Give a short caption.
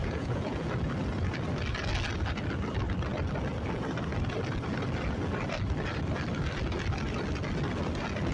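Suzuki V-Strom SX 250's single-cylinder engine and wind rushing past at highway cruising speed, a steady dense noise.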